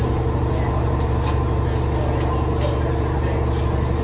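Passenger riverboat's engine running with a steady low drone, heard on board.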